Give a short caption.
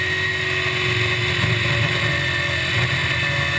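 1965 BTM Cheetah roadster's small-block Chevrolet V8 at racing speed, heard from the open cockpit.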